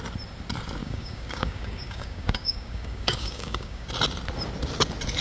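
Irregular scuffs and crunches of footsteps on dry, clod-strewn ploughed soil, getting louder and busier near the end. Faint short high chirps are scattered through it.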